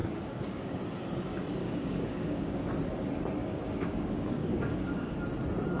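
Steady low rumbling background noise with a few light footsteps climbing outdoor stairs. A faint thin whine comes in near the end.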